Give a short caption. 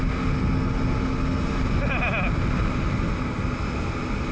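Personal watercraft (jet ski) engine running steadily at speed, with the rush of wind and water spray on the microphone.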